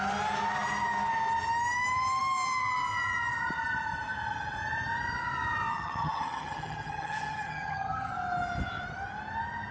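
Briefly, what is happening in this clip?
Fire engine siren.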